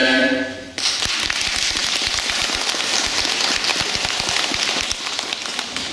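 A children's choir holds a final sung chord that cuts off about half a second in, then the audience applauds, the clapping dying away near the end.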